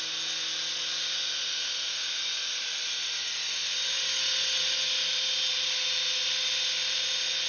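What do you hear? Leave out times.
Syma S111G micro RC helicopter in flight.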